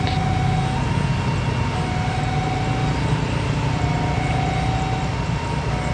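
Steady low engine rumble from a twin-jet airliner's engines running on the runway, mixed with motorbikes passing close by. Over it, a faint high tone switches between two pitches about once a second.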